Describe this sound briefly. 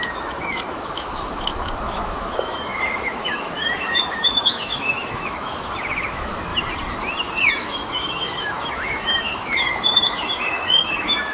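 Small songbirds chirping and twittering in two lively spells over a steady background hiss, with a few faint ticks in between.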